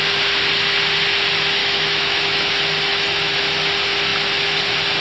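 Steady cockpit noise of an Airbus A320 while taxiing: an even hiss with a steady low hum underneath.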